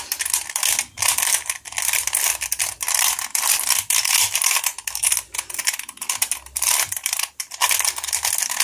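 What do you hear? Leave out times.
Rapid, irregular plastic clicking and clacking of a 3x3 Rubik's cube as its layers are turned quickly, one turn after another, while it is being solved.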